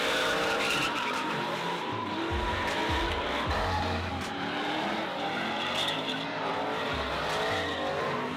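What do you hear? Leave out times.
Pickup truck engines revving up and down hard through a burnout, with the rear tires squealing and spinning on the pavement.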